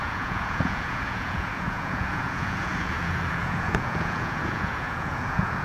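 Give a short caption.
Many distant fireworks going off across a city. Scattered sharp bangs and pops stand out irregularly over a steady rumble and hiss.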